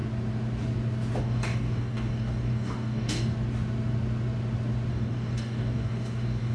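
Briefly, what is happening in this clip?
Cookware being handled: a few scattered clinks and knocks as a lidded pan and a flat griddle are shifted between a glass cooktop and the counter.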